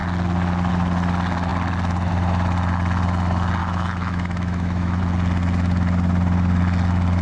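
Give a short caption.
Robinson R22 helicopter hovering and manoeuvring low, its piston engine and rotors making a steady, loud drone.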